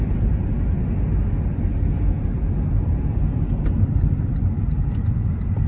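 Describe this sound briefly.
Steady low rumble of a car's engine and tyres on the road while driving.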